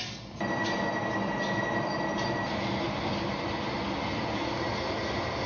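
A steady mechanical running noise, like an engine or other machinery, starts abruptly about half a second in. A thin high whine runs through its first couple of seconds.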